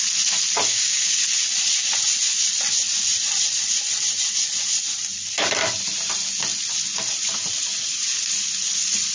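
Sliced onions with ginger, garlic, green chillies and curry leaves sizzling in hot coconut oil in a nonstick frying pan. A wooden spatula stirs them, scraping and ticking against the pan, and there is one louder knock about five and a half seconds in.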